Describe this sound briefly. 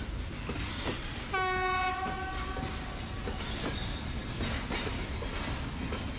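Intermodal container wagons rolling past at steady speed, a continuous rumble with rail-joint clatter.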